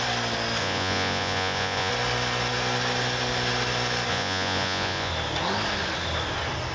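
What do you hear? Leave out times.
Honda CBR600 motorcycle engine driving a giant home-built blender.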